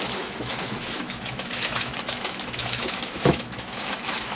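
Crumpled brown kraft packing paper crinkling and rustling as it is pulled open and searched by hand, with one louder knock about three and a half seconds in.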